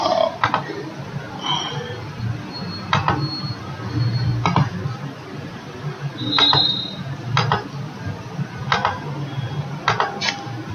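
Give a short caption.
Computer mouse clicks.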